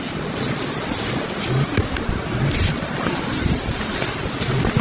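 Rustling of leafy plants and soft footsteps on soil as someone pushes through a weedy plot, with a sharp click about two seconds in and three quick clicks near the end.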